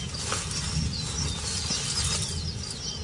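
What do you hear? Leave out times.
Wild outdoor ambience: a steady high insect drone with many short bird chirps over it, broken by scattered sharp rustles and knocks.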